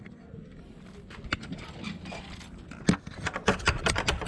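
Knocking and rattling at a house door: a quick run of sharp clacks starting about two and a half seconds in, after a single clack near the start.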